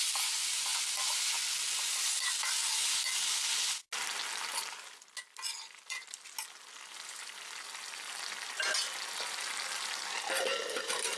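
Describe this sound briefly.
Eel and vegetable curry sizzling in a kadai (wok), with a spatula clicking and scraping against the pan as it is stirred.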